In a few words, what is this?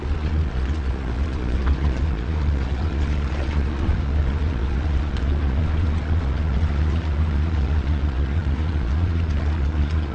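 motor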